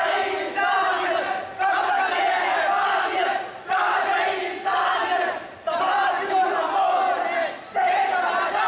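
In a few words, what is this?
chanting group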